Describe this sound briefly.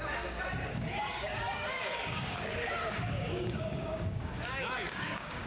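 Basketball game on a gym's hardwood floor: the ball bouncing repeatedly as players dribble and run, with players and onlookers calling out throughout, in a large hall.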